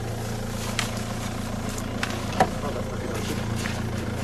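Steady low mechanical hum, like a running motor, with a few faint clicks and one sharper click about two and a half seconds in.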